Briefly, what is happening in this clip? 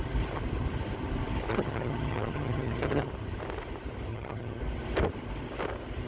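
Steady road and engine noise heard inside a Volkswagen Eurovan cruising at highway speed, with a few faint knocks.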